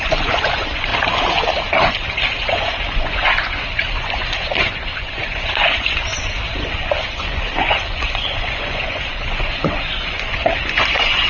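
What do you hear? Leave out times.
Thick mud and muddy water sloshing and squelching as a person wades and gropes with their hands through a drained pond bed, with irregular sharp wet slaps and splashes.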